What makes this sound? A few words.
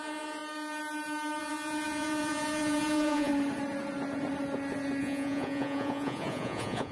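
passing train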